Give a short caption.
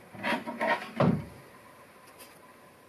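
Wood and metal clatter of a stainless twin-burner galley stove being pulled out of its wooden cabinet and set up.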